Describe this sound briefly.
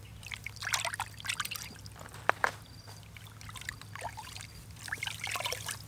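Water splashing and sloshing in a basin as hands rub and turn pieces of raw fish, washing them in uneven bursts of splashes and drips.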